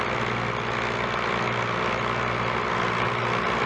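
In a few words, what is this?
tractor engine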